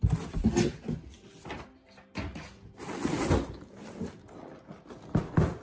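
Cardboard shipping box and its packing being handled by hand: irregular rustling and scraping of paper, plastic and cardboard, with two sharp knocks near the end as a boxed set is picked up.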